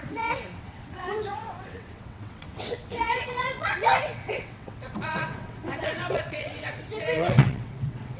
Jardin de l'observatoire, Av. Camille Flammarion, Toulouse, France - child playing in the park
child, playing, park, run, creaming, parent, tal
Captation ; Zoom h4n